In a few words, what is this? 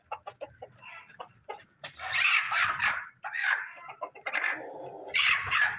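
chicken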